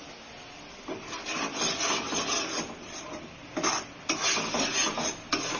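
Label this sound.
spoon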